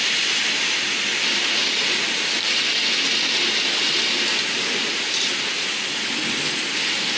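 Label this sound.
rain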